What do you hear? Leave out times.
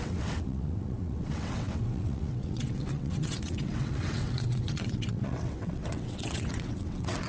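Fingers picking and scraping at flaking rust scale on a cooling tower's corroded steel cold water pan.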